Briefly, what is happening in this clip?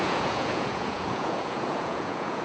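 Ocean surf: waves breaking and washing in as a steady rushing.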